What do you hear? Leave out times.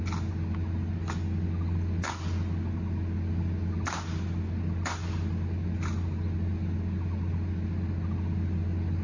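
Honour-guard rifle drill: about fifteen sharp, single clacks at uneven intervals as the rifles are slapped, caught and grounded. They sound over a steady low hum.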